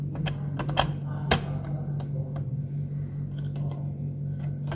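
Sharp plastic clicks and taps as a ribbon cartridge is pressed down and locked into a Tally T5040 passbook printer. The two loudest come about a second and one and a half seconds in, with lighter taps after, over a steady low hum.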